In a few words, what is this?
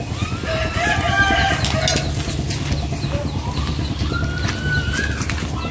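rooster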